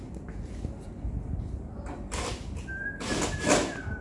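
Metal lid of an amplifier being slid and scraped into place: two rasping strokes, the second longer and louder. Near the end someone starts whistling a tune.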